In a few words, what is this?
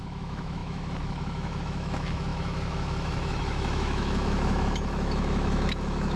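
truck engine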